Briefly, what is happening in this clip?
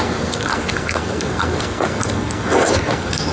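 Close-up chewing and biting of rice and fish eaten by hand, with many small wet mouth clicks and a few sharper smacks.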